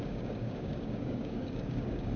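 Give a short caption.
Car engine and tyre noise on a wet road heard inside the cabin.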